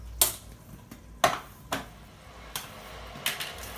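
About five sharp knocks and clinks as a glass bowl is set down on a wooden chopping board and things are moved on the counter. The steady hiss of an electric kettle heating water builds up behind them from about halfway in.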